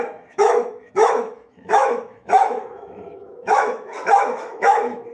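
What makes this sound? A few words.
dog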